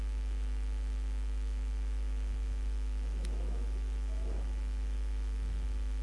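Steady low electrical mains hum with a few faint higher tones above it, and a single faint click about halfway through.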